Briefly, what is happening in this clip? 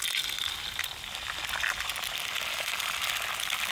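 Sausages and eggs sizzling and crackling in a frying pan over a Swedish log fire.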